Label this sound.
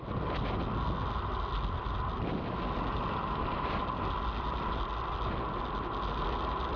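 wind noise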